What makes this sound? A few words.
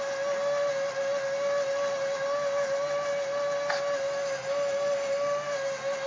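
bubble machine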